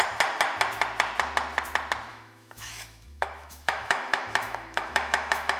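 Kitchen knife rough-chopping mushrooms on a cutting board: quick, regular knocks of the blade on the board, about four a second, with a pause of about a second midway before the chopping resumes.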